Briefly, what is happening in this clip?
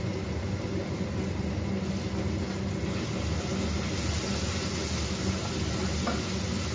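Food frying in a pan on a gas stove: a steady sizzle under a steady low hum.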